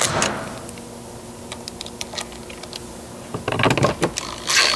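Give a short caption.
Cordless driver with a 7mm socket running small screws into a plastic door panel, in short trigger bursts.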